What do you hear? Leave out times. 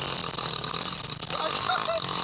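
Dirt bike engine running at low, steady revs as the bike works up a rocky climb.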